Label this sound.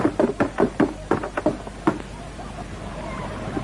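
footsteps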